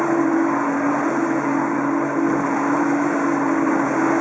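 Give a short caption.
Twin Suzuki 150 outboard motors running steadily with a boat underway, along with rushing water and wind.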